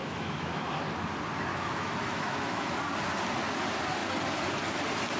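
Steady outdoor background noise of road traffic, growing slightly louder about halfway through, with faint voices in the background.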